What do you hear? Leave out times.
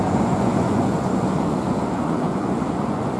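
Steady road traffic noise, with the low hum of heavy engines swelling and fading several times.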